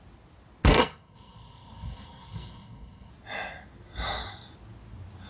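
A single sharp knock about half a second in, followed by a few faint brief rustles and breaths.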